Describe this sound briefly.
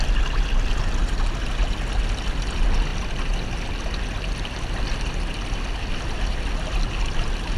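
Small, shallow creek running over gravel and stones: a steady babble of flowing water.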